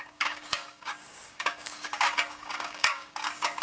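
Tongue-and-groove pliers wrenching a cut tab of a Jaguar XK150 door's sheet steel back and forth against a spot weld that holds: an irregular run of metallic clicks, creaks and scrapes. A faint steady hum runs underneath.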